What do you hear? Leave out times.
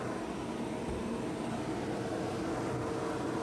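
Vegetables stir-fried in a hot nonstick wok with a spatula, over a steady machine hum.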